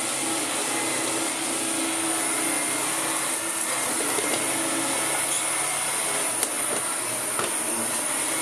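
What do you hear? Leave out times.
Makita DVC560 cordless upright vacuum cleaner, with a brushed motor on two 18 V batteries and its dust bag a bit full, running steadily with a high whine as it is pushed back and forth over a rug and a laminate floor. Occasional faint clicks sound over it.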